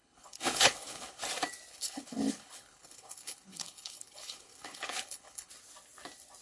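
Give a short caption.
Irregular rustles, crackles and soft knocks of hands pulling and crumbling potting soil off a houseplant's roots.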